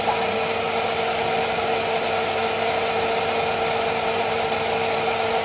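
Small personal blender running steadily while blending a smoothie, its motor holding one constant pitch with no change in speed.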